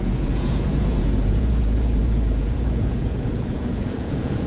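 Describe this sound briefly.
Car cabin noise while driving: a steady low rumble of engine and tyres on the road.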